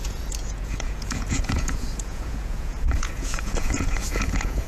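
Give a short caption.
Light clicks, taps and rustling of small objects being handled close by.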